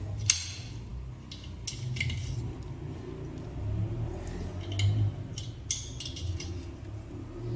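A small socket ratchet clicking in short, irregular bursts, with metal clinks, as nuts are run down on the cylinder head of a Peugeot 103 moped engine. A low rumble runs underneath.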